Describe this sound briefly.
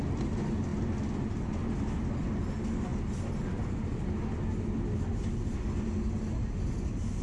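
MWM 6.12 TCE six-cylinder turbodiesel of a VW 17.230 EOD city bus running under way, heard from inside the cabin with road noise.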